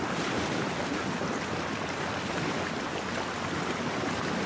waves of Nida, water on breaker #1
waves of Nida water sounds